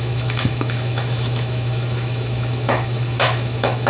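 Small screws being worked out of a tablet's frame with a precision screwdriver: a few faint, sharp clicks and taps, most of them in the last second and a half, over a steady low hum.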